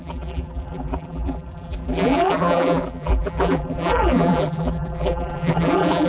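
Heavy-duty number 10 zipper on a dome shelter's fabric cover door being pulled open in strokes: a rasp that rises and falls in pitch about two seconds in, again around four seconds and near the end. A steady low hum runs underneath.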